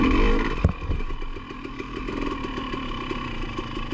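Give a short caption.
2020 KTM 300 XC-W TPI's single-cylinder two-stroke engine running as the dirt bike is ridden, its revs rising and falling with the throttle.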